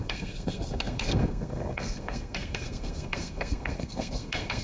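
Chalk writing on a chalkboard: faint, irregular taps and short scratches as letters are stroked onto the board.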